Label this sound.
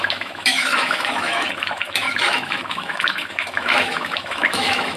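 boiling curry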